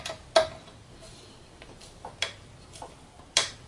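A screwdriver-type tool working the set screw on the stepper-motor shaft coupling inside an aluminium motor mount, giving a series of sharp, irregularly spaced metal clicks and ticks, the loudest about half a second in and near the end.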